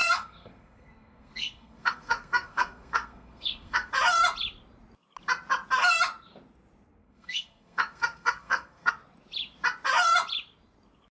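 A rooster crowing four times, each long crow led by a quick run of short calls. The sound drops out for a moment about five seconds in.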